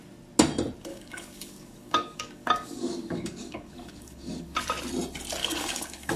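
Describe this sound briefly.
Ladle knocking and scraping against a blender jar while thick tomato purée is poured into a pot of broth, with a handful of sharp knocks and a soft pouring, splashing sound in between.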